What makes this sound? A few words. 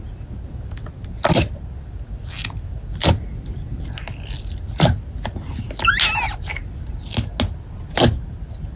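slime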